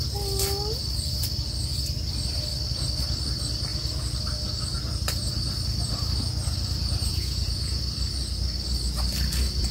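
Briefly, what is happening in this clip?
Insects chirring in a steady high chorus, over a low rumble.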